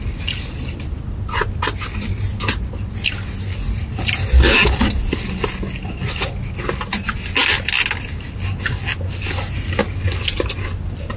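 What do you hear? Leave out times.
Eating sounds: a utensil scraping and clicking in a takeout container of vegetable fried rice, in scattered short scrapes and clicks.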